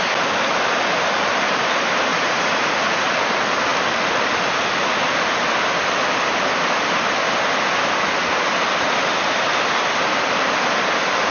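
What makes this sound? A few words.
river rapids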